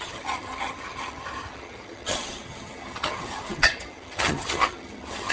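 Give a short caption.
A dog moving about, with scattered short knocks and rubbing sounds.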